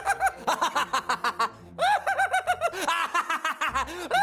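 A man laughing in a high-pitched voice, a quick run of short 'ha-ha' syllables with a brief break about two seconds in and a longer held note near the end.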